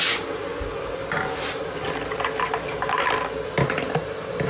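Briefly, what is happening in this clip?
Scattered light clicks, clatters and rustles of plastic Easter eggs being handled and set down on a hard kitchen floor, with footsteps, over a steady low hum.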